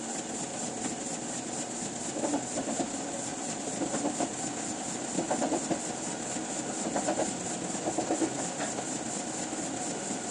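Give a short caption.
Printing press machinery running with a steady, fast, rhythmic mechanical clatter.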